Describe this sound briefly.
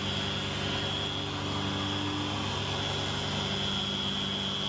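A petrol generator engine running steadily, mixed with the steady high whine of a Harbor Freight dual-action polisher buffing car paint.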